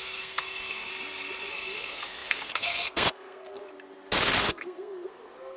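Milling machine's end mill cutting aluminium: a steady high-pitched whine and hiss, under a constant hum, that stops about three seconds in. A brief loud burst follows, then a louder half-second blast about four and a half seconds in.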